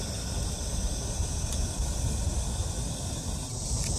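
A steady, high-pitched chorus of summer insects, with wind noise buffeting the microphone underneath.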